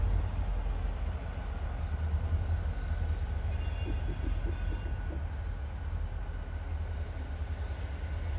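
Three Union Pacific diesel locomotives pulling a train of tank cars slowly past, their engines making a steady low rumble.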